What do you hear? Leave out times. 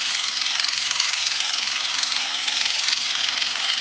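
A balloon inflator fan's petrol engine running steadily: a constant loud rushing roar with a low steady hum underneath.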